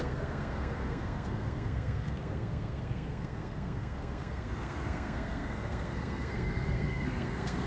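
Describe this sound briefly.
Road traffic.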